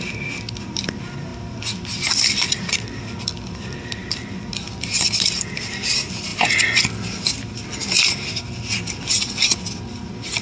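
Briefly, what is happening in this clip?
Cardboard record sleeves rubbing and scuffing against each other as vinyl LPs are flipped through in a bin: a string of short, irregular, faint swishes and scrapes.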